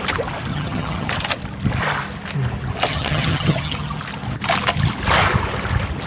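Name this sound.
boat on waves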